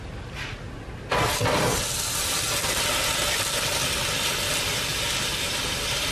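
An egg frying in a nonstick skillet: after a sudden clatter about half a second in, steady sizzling.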